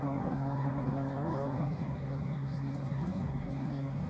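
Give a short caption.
Many young chicks peeping throughout, high and short, over a steady low machine hum.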